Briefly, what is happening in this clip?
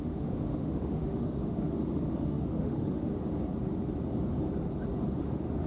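Steady cabin noise inside a Boeing 737 climbing out after takeoff: an even, low roar of the engines and the air rushing past the fuselage.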